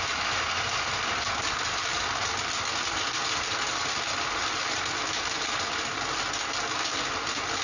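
Countertop blender motor running steadily at full speed, blending overripe bananas and ice cubes into a very thick shake.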